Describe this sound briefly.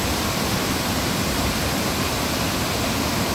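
Small mountain creek cascading over rock ledges and boulders into pools: a steady, unbroken rush of falling and splashing water.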